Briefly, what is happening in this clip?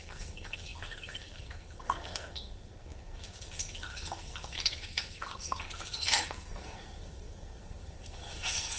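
Orange juice dripping and trickling into a glass as the fruit is squeezed by hand, coming in several spells with a wet crackle from the squeezed peel.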